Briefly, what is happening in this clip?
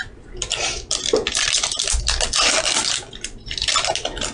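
Foil wrapper of a 2020 Panini Mosaic football card pack crinkling and tearing as it is ripped open by hand, in a series of irregular bursts.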